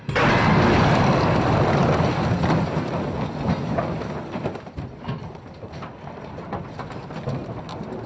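Train crash: a sudden loud impact about half a second in, then a long crunching and rumbling of twisting metal that slowly fades, with scattered cracks and clatters.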